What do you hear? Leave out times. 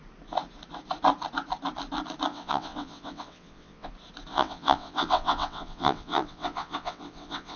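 Wooden stylus scratching the black coating off a scratch-art page in quick back-and-forth strokes.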